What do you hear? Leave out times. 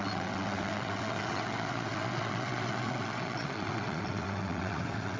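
Komatsu D53P crawler bulldozer's diesel engine running steadily at work.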